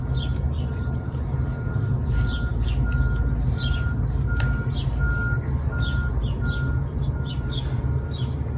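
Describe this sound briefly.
Small birds chirping outdoors.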